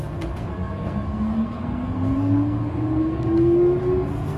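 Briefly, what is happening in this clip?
Keihan 8000 series electric train pulling away from a station, heard from inside the car: a low rumble of the running gear over a steady high hum.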